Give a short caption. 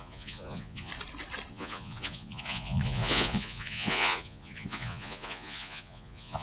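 A person biting into and chewing a large burger in a soft seeded bun: close-miked, irregular wet mouth clicks and smacks.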